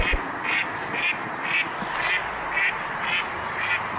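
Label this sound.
duck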